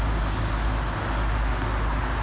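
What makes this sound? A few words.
traffic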